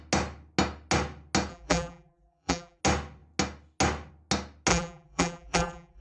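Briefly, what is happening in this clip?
A bench grinder running with metal being ground on its stone.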